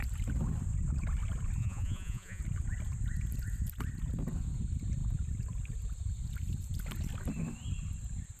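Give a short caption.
Small boat under way on a river: a steady low rumble of wind and rushing water, over a steady high insect drone.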